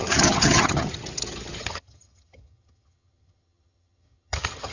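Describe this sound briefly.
Dense crackling, snapping and swishing of spruce branches as a felled spruce comes down, with boughs brushing right against the microphone as it lands in the snow.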